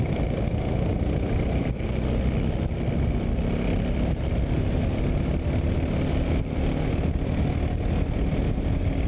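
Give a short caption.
Go-kart engine running hard at racing speed, heard from a camera mounted on the kart, its note drifting slightly up and down through the corners.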